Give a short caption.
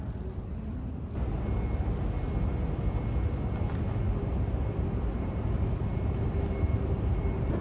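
A train running through a station's rail yard, heard against steady city background noise.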